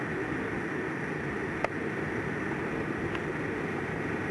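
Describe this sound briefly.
Steady, unbroken noise of a ship under way, its engine hum blended with wind and rushing water, with a few faint clicks.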